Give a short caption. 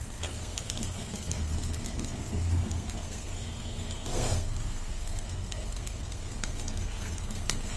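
Oil sizzling and bubbling around egg-filled Mughlai parathas shallow-frying in a pan.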